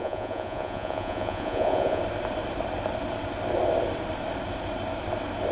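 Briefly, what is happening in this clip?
Handheld fetal Doppler playing through its speaker: steady static hiss with slow, faint whooshing pulses, the jungle boa mother's own slow heartbeat.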